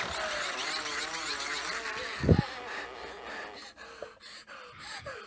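Horror film soundtrack: a hissing ambience with faint wavering tones, a single deep thud about halfway through, then quieter scattered clicks and rustles.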